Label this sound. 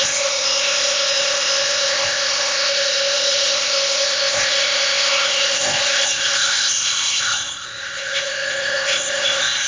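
rotary tool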